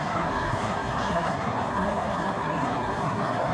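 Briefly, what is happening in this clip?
Tyne and Wear Metro train running along the line, heard from inside the carriage: a steady rumble and hiss of wheels on rails.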